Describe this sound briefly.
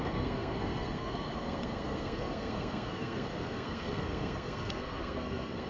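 Diesel engines of mobile cranes running steadily on a construction site, a continuous rumble.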